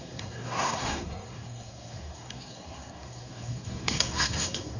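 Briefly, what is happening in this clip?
Metal ladle clinking and scraping against a stainless cooking pot while skimming scum off boiling beef shank broth, in scattered sharp clinks.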